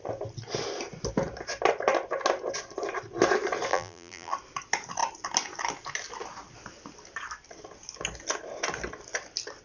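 A puppy working a plastic dog puzzle toy for treats: its nose and paws knock and shift the plastic pieces in irregular clicks and clatter, with biting and chewing sounds mixed in.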